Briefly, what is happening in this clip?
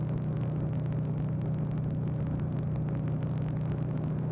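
Buell XB9SX's air-cooled V-twin engine running steadily at road cruising speed, over a constant rush of riding noise.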